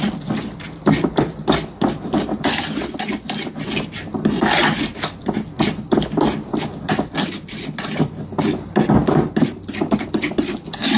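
A metal utensil stirring thick avocado, yogurt and honey-mustard dressing in a ceramic bowl: rapid, irregular clinks and scrapes against the bowl, with one sharper knock near the end.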